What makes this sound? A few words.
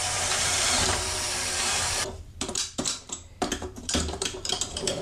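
drill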